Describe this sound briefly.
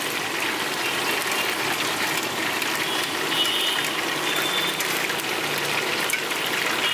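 Chicken frying in masala in an iron kadai: a steady sizzling hiss as it is stirred.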